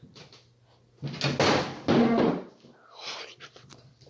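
A loud, sudden thump about a second in, with rustling around it and a short pitched sound just after, then a few faint knocks.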